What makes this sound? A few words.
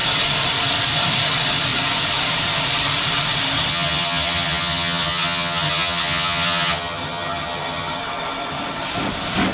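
steam locomotive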